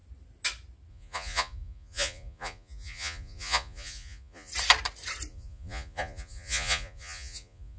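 A flat metal scraper scraping against the metal coil and rim of a boiler's combustion-chamber heat exchanger, a dozen or so short strokes loosening deposits after a year of use.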